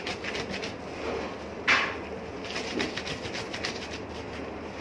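Wet cotton cloth lathered with liquid hand wash being rubbed and scrubbed together by hand, a rapid scratchy rubbing with one brief louder scrub about two seconds in.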